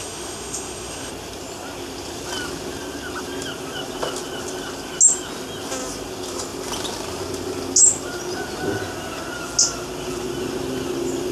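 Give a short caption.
Short, sharp high-pitched songbird chirps, about eight scattered through.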